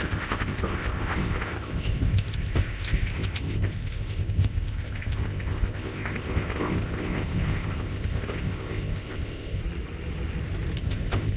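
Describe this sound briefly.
Mountain bike riding a dirt trail, heard through an action camera: wind rumbling over the microphone, with tyre noise and scattered clicks and rattles from the bike.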